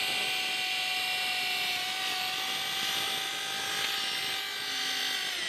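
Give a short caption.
Tuned Tamiya mini 4WD motor (a hot-wound 'dinamo setan') running at full speed in hand with the wheels spinning free, a steady high-pitched whine.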